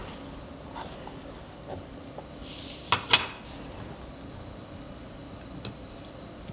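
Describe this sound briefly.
Chef's knife dicing courgette on a wooden cutting board.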